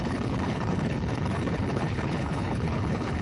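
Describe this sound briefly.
Helicopter in flight heard from inside the cabin: a steady turbine whine over rotor and engine noise.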